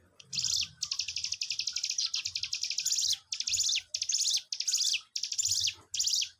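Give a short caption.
Young ciblek gunung (a prinia) singing hard.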